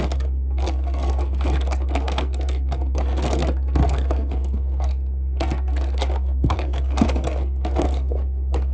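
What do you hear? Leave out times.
Rummaging by hand through small plastic makeup items.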